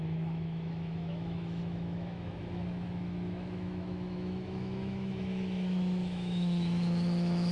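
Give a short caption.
International Harvester 1566 pulling tractor's turbocharged diesel idling at the hook.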